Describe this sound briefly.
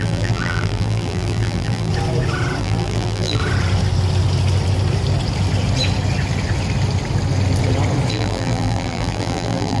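Steady outdoor background noise with a few faint, short, high chirps scattered through it.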